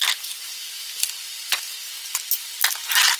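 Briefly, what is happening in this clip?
Hand tools clinking and tapping against a motorcycle engine's aluminium crankcase: scattered sharp metallic clicks.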